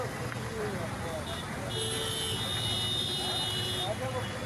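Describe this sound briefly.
Vehicle horns honking in a traffic jam over a crowd of voices and running engines.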